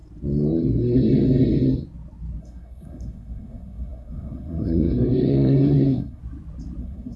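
A man's voice making two drawn-out, low hums or held 'hmm' sounds, about a second and a half each, with a pause between them.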